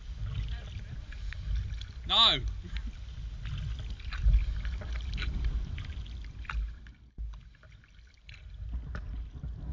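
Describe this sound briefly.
Kayak paddle strokes dipping and dripping in lake water, with wind rumbling on the deck-mounted camera's microphone.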